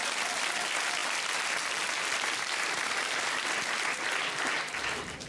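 Live audience applauding, a dense steady clapping that fades out near the end.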